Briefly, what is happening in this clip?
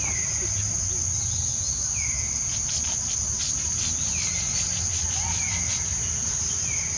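Steady high-pitched drone of crickets or cicadas.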